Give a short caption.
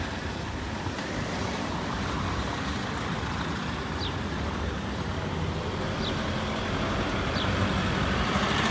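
Road traffic.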